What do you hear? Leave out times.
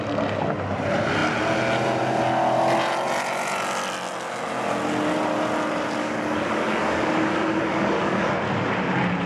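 A pack of Pro Truck race trucks running at race speed, loud and continuous, their engine pitch rising and falling as they come past and move away.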